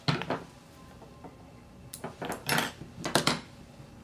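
Handling at a fly-tying vise while whip-finishing the thread: a sharp click at the start, then a cluster of light metallic clicks and rustles about two to three and a half seconds in.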